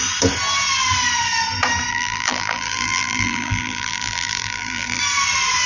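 Socket wrench on a long extension working a spark plug loose, giving three sharp metal clicks, over a steady high whine that slowly wavers in pitch.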